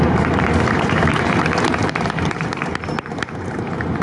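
Audience clapping: many separate claps that thin out and stop about three and a half seconds in.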